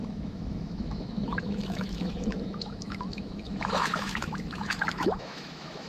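Water gurgling and trickling as a fir-bark bucket is filled in a shallow puddle, then a louder burst of splashing and pouring about three and a half seconds in as the full bucket is lifted out and water runs off it; the sound stops suddenly about five and a half seconds in.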